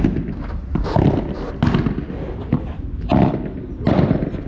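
Padel ball being struck by rackets and bouncing off the court and glass walls: about six sharp pops at uneven intervals.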